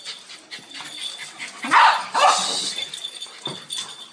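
Dog barking twice in quick succession about two seconds in, during rough play among several dogs.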